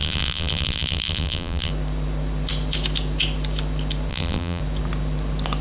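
Panasonic GH5's rear control dial and MENU/SET button clicking under a thumb while scrolling a menu list. There is a quick run of quiet clicks in the first second and a half, then scattered single clicks.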